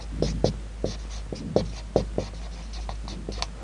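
Marker pen writing on a whiteboard: a faint, irregular series of short strokes and taps as the letters are written.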